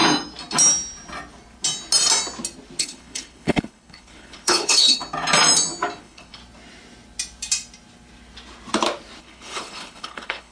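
Metal drill bits clinking and clattering against each other and the workbench as they are handled, in a string of separate bursts with a brief metallic ring.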